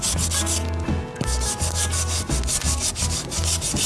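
Hand sanding block rubbed back and forth over hardened Bondo body filler, in quick, even rasping strokes with a brief pause about a second in.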